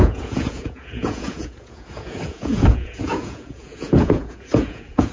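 Bedding being handled on a bed: fabric rustling with a series of soft thumps, the first, just after the start, the loudest.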